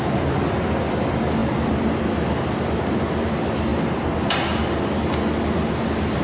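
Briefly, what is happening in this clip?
Laser welding machine and its water chiller running, a steady whir of cooling fans with a low hum.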